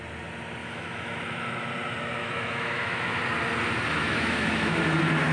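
A passing engine's steady drone, growing steadily louder throughout.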